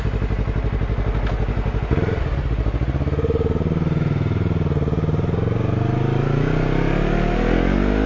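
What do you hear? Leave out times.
2020 Yamaha MT-03's parallel-twin engine under way, heard from the rider's seat. It runs steadily with two brief breaks at gear changes.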